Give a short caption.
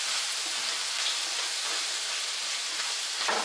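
Chopped onions sizzling steadily in oil in a frying pan, softening over a turned-down flame.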